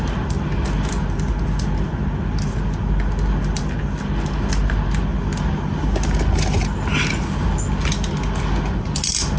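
Small clicks and crinkles of a sealed perfume box's packaging being opened by hand over a low steady hum, with a louder crackle near the end.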